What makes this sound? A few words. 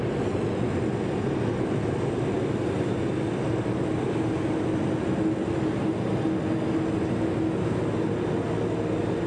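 actuator motor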